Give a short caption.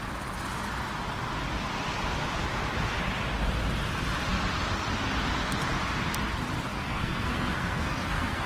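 Airbus KC2 Voyager (A330 MRTT) tanker's Rolls-Royce Trent 700 turbofans running at taxi power: a steady jet hiss over a low rumble.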